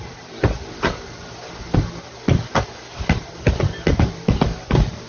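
A series of irregular knocks or thumps, roughly two a second, each short and sharp.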